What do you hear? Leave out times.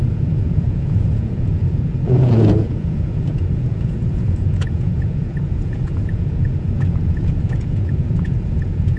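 Inside a car driving on a snow-covered road: steady rumble of tyres and engine.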